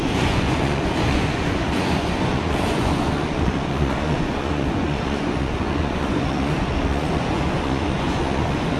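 Inside an R160 subway car running through a tunnel: the train's steady running noise of wheels on rail, even and unbroken.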